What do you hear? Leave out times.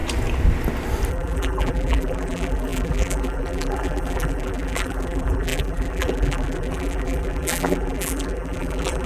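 Close-miked chewing of roast chicken, with many scattered wet smacks and clicks from the mouth over a steady low hum.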